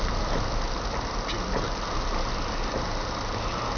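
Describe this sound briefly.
Car cabin noise while driving on a wet road: a steady rumble of engine and tyres.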